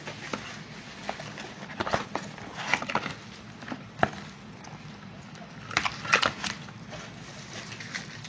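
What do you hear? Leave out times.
Unboxing handling noise: a phone, its cardboard box and accessories being lifted, set down and tapped on a glass counter, heard as scattered clicks, knocks and rustles over a steady low hum.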